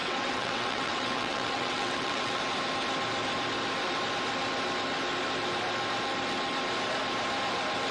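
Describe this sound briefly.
Large CNC floor-type horizontal boring mill running: a loud, steady mechanical noise with a thin, steady whine held over it.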